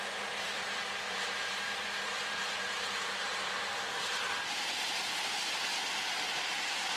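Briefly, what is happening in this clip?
John Deere X9 1100 combine harvester running steadily under load while harvesting wheat: a continuous machine drone and rush with a few steady whining tones.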